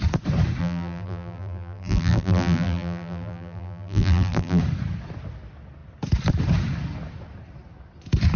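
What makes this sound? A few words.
fireworks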